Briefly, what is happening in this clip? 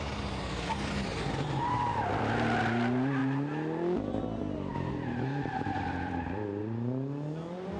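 Hyundai i20 WRC rally car's turbocharged four-cylinder engine revving hard, its pitch dropping and climbing again and again through quick downshifts and upshifts as it brakes and accelerates.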